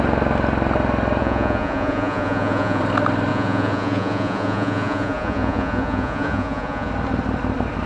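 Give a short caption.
Suzuki DL650 V-Strom's 645 cc V-twin running through a titanium Akrapovic exhaust while riding, its note shifting in steps several times as the rider changes gear and works the throttle.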